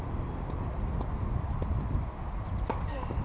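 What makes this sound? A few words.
tennis racket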